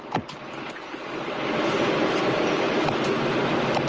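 A single click, then a steady hiss of telephone-line noise that swells about a second in, as the studio phone line switches from one caller to the next.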